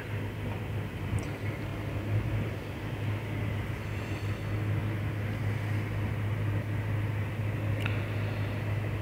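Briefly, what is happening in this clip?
Steady low hum of an idling car, heard from inside the cabin, with a few faint clicks.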